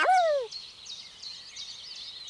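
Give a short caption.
Many birds chirping and trilling in quick repeated runs, with two short, sharply falling calls.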